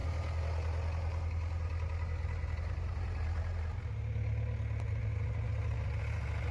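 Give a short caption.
JCB 3DX backhoe loader's diesel engine running steadily as the machine works soil, a continuous low hum.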